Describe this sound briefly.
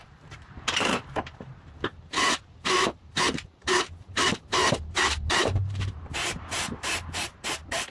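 Cordless drill boring a row of holes into a wooden board: many short bursts of the bit cutting in, one after another.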